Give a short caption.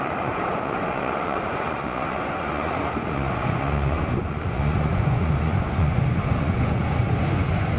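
Boeing 747-400ERF freighter's four jet engines during touchdown and landing rollout: a loud steady jet roar.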